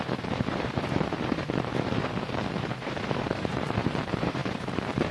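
Steady hiss with dense, irregular crackling: the surface noise of an old film soundtrack.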